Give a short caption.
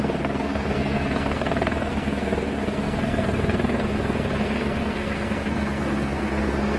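Helicopter overhead, lifting a wrecked helicopter slung beneath it on a long line: a steady rotor beat with engine noise.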